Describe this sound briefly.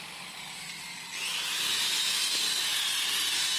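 Electric rotary polisher running with its pad pressed on a car door, buffing dull paintwork: a steady high whine whose pitch wavers as the pad is worked over the panel.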